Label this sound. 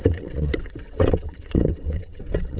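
water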